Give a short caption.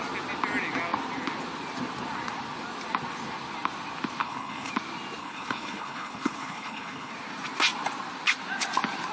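Tennis balls struck by rackets and bouncing on an outdoor hard court: a series of sharp pops.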